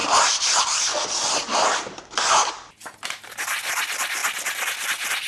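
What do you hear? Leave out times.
Hand sanding block with 120-grit paper rubbed back and forth along the edge of a laminate sheet, in quick rhythmic strokes, to take a little more off the edge.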